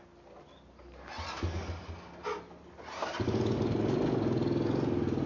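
Honda Supra single-cylinder four-stroke motorcycle being started: a couple of seconds of starting attempts, then the engine catches and runs loudly for about two seconds before cutting off abruptly.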